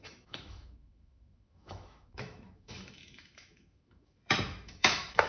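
A string of knocks and clatters, faint at first, then four loud sharp ones about half a second apart near the end.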